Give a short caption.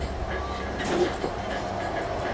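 Steady low background rumble with a faint hum and a few faint clicks.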